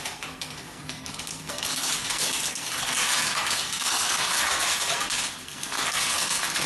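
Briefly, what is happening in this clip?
Plastic zip-lock bag crinkling and rustling in gloved hands, with many small irregular clicks, as the disinfected goggles are packed into it and sealed.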